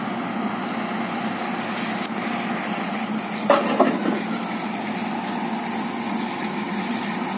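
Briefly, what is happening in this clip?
Excavator-mounted vibratory pile hammer and the excavator's diesel engine running steadily, driving a steel pipe pile into sand.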